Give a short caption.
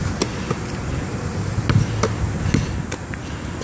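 A basketball bouncing on an outdoor asphalt court: a few separate sharp bounces.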